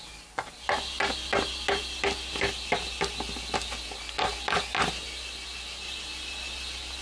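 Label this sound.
toy figures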